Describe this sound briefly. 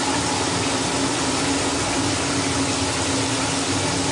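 Palm-fruit rice-flour dumplings deep-frying in hot oil in a steel wok, a steady sizzle and bubbling.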